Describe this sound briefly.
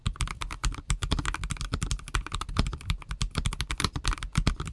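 Stock, unmodded GAS67 mechanical keyboard with Akko Starfish switches and Terra PBT dye-sub keycaps being typed on steadily: a fast, continuous run of keystroke clacks.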